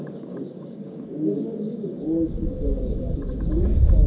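Doves cooing in low, bending calls, with a low rumble coming in about halfway through.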